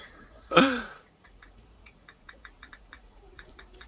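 A short burst of laughter about half a second in, then a run of faint, irregular clicks of keyboard keys being typed.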